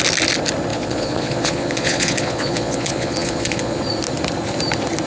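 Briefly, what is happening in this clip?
Small plastic food packet crinkling as it is handled, in a few short bouts.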